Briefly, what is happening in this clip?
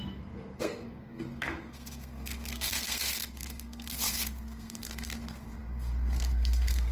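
Paper yeast sachets crinkling and rustling in the hand as they are shaken out over flour, in a run of short crisp crackles.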